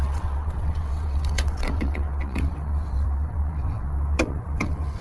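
Sharp clicks and taps of plastic interior trim being handled and pried off a pickup's cab: a cluster in the middle and two louder knocks near the end, over a constant low rumble.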